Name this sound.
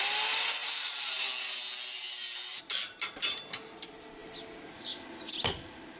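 angle grinder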